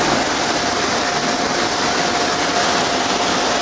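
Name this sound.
ship wake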